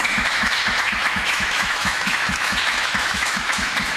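Audience applauding, beginning all at once, with one pair of hands clapping close by at about five claps a second.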